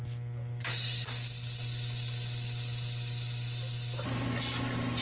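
TIG welder tacking a steel disc-brake mount tab onto a bicycle fork over a steady electrical hum. About a second in, the arc strikes with two sharp clicks and a hiss that runs for a few seconds, and the sound changes shortly before the end.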